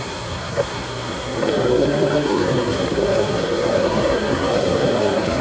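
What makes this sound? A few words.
machine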